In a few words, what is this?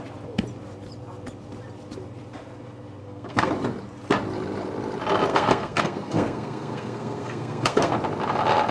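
dough sheeter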